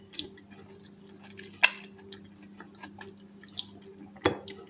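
Metal fork tossing a yogurt-dressed lettuce salad on a ceramic plate: soft wet squishing of the leaves with small clicks of the fork against the plate, and two sharper clinks, about two seconds in and near the end.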